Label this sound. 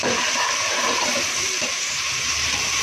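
frying onions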